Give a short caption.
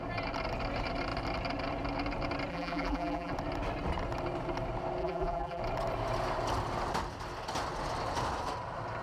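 Mechanical bull ride machine's motor running steadily.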